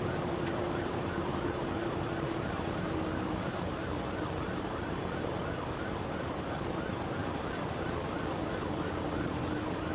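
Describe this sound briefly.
Police car driving at about 120 mph: steady wind and road noise in the cabin, with a low drone that rises slightly in pitch as the car speeds up.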